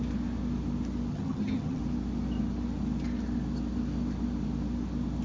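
Steady low hum with a couple of faint soft ticks; no other distinct sound.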